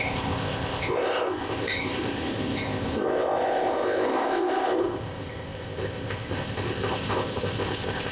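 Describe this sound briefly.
Norfolk Southern diesel freight locomotives passing close by, sounding their multi-note air horns in a series of about seven blasts, short and long, two long ones the loudest. Steady wheel rumble and clickety-clack of freight cars runs under the horns throughout.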